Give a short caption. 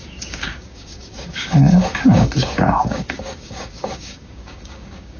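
Pencil drawing on paper.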